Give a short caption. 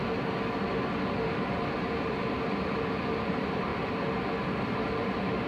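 Taiwan Railways EMU500 electric multiple unit running past along the platform: a steady, loud train noise with several steady tones running through it.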